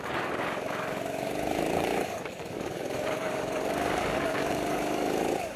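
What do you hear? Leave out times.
Kart engine heard from onboard, revving up with a climbing pitch on the straights and dropping off sharply when the throttle lifts for corners, several times over.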